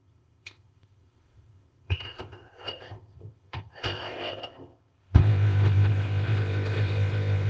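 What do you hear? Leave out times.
Scattered clicks and short rattles of small parts being handled.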